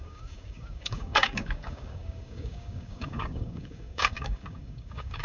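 Dry cut bamboo pieces clacking against one another as they are picked up and handled from a pile: several sharp, separate clacks, the loudest about a second in and again past the middle, over a steady low rumble.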